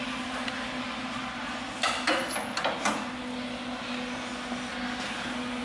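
Barnstead Thermolyne muffle furnace running hot with a steady electrical hum. About two seconds in, a quick run of four or five sharp metal clunks and clicks.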